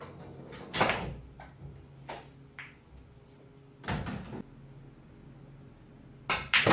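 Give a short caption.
Pool balls being played on a pool table.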